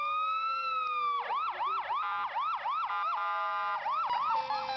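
Fire truck siren sounding one slow wail that rises and falls, then switching to a fast yelp of about three to four chirps a second, broken briefly by a steady tone about three seconds in. A second, lower tone slowly falls in pitch underneath.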